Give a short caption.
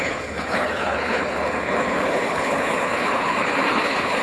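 Egg mixture frying in oil in a pan on a portable gas canister camping stove: a steady sizzle together with the burner's hiss.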